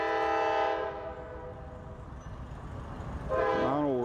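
GE Dash 9-40CW diesel locomotive's air horn, sounding a chord for the road crossing: one blast of about a second at the start, then a second blast beginning near the end with its pitch bending.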